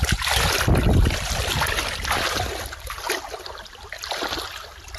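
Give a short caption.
Shallow muddy water splashing and sloshing irregularly as a boy wades and grabs at a fish by hand.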